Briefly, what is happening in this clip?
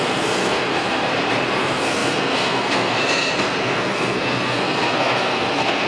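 New York City Subway R142 trains running through the station at platform level, a steady rumble of steel wheels on rail.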